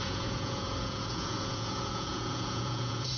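Rain boot making machines running: a steady mechanical hum with a constant low drone. A high hiss starts suddenly shortly before the end.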